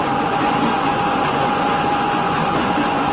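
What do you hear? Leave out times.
Rail patrol car running along the track: steady engine and wheel-on-rail noise, with a constant high whine over it.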